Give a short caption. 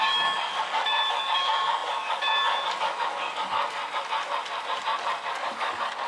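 Sound-equipped HO-scale model steam locomotive running, with a steady rapid chuff from its sound decoder.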